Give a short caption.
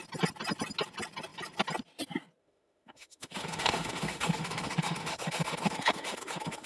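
A CPM 15V knife blade on a weighted, hand-lever rope-cutting test rig, slicing through rope in fast, repeated strokes that give a dense, rhythmic rasping clatter.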